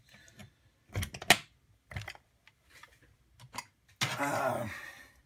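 A few sharp clicks and clacks of small hard objects being handled and set down on a wooden workbench. The loudest knock comes about a second in.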